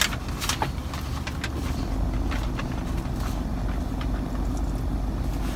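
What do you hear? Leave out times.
Steady low rumble inside a parked car's cabin.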